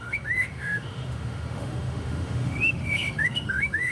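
White-rumped shama singing short whistled phrases of quick notes that slide up and down, one burst at the start and another from about three seconds in, over a low background rumble.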